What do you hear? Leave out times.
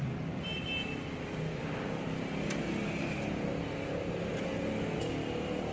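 Steady engine and road noise of a vehicle on the move.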